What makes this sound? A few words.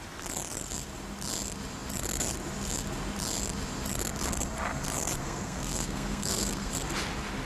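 car horn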